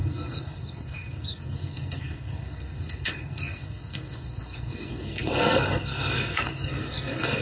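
Small birds chirping in the background over a faint steady low hum, with a few sharp clicks from small parts being handled as a fuel-line fitting is pushed onto the high-pressure pump. The loudest click comes about two-thirds of the way through.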